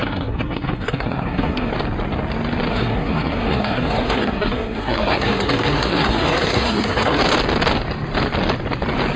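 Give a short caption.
Speedway sedan engine running hard under race load, heard loud from inside the car, mixed with a heavy rush of wind.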